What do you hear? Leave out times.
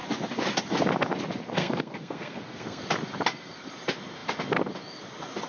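Locomotive-hauled Mk3 passenger coaches running on the rails, heard from the coach side: a steady rumble of wheels on track.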